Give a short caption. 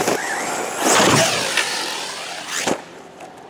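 Arrma Typhon 6S 1/8-scale electric buggy with a Castle brushless motor, whining as it drives and speeds past several times.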